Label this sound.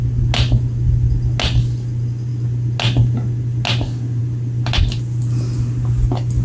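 craft tools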